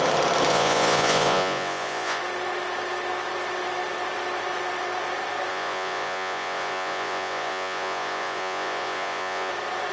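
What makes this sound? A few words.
welding arc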